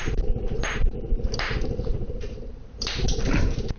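Hammerstone striking the edge of a stone core in hard-hammer percussion flaking: four sharp strikes spaced unevenly, the first two with a short, high, clinking ring, knocking large flakes off the core.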